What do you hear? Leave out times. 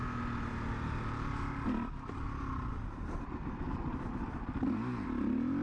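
Supermoto motorcycle engine running under way, its pitch shifting up and down several times as the throttle and gears change.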